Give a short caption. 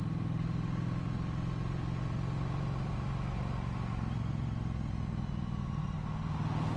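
Triumph motorcycle engine running steadily while riding, with a few short swells of rushing noise on top.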